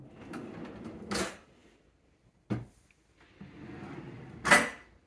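Kitchen drawers sliding on their runners twice, each slide ending in a sharp knock, with a single click between them. The second knock, about four and a half seconds in, is the loudest.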